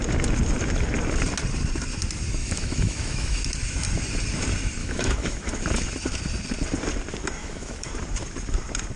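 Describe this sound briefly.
Bird Aeris mountain bike riding fast down a dirt trail: a steady rumble of tyres and wind on the camera's microphone, with frequent clicks, knocks and rattles from the bike over bumps and roots.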